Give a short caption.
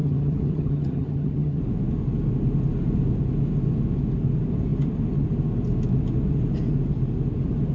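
Airbus A330 cabin noise heard from a window seat in flight: a steady low rumble of the jet engines and rushing air.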